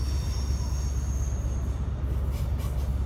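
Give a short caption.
A Heathrow Express Class 332 electric train running past along the platform over a steady low rumble.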